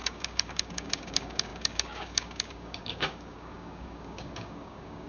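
A quick, even run of sharp light clicks, about five a second for two and a half seconds, then a few scattered ones, from hands at work with kitchen things on a countertop.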